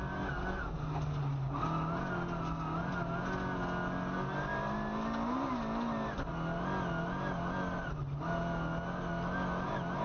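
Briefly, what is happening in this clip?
Rally car engine running hard, heard from inside the cabin. The pitch climbs and falls repeatedly and drops sharply several times at gear changes, over a steady rush of tyre and road noise.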